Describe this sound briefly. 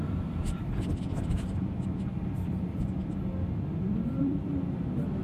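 Diesel engines of a Cat 336 excavator and a McCloskey screening plant running steadily.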